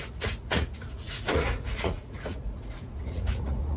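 A deck of tarot cards being shuffled and handled by hand: several faint, quick flicks and rustles of the cards in the first two and a half seconds, then softer handling.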